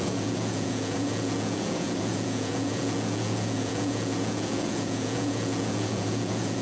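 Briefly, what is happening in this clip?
Okuma MU-10000H horizontal machining center turning a large steel propeller hub: a steady mechanical hum over a dense rushing cutting noise.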